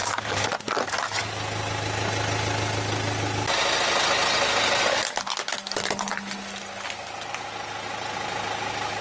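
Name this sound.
plastic crushing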